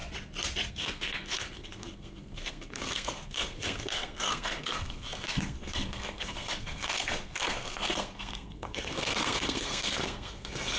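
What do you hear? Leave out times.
Paper shipping envelope crinkling and rustling as it is handled, with scissors snipping through the paper.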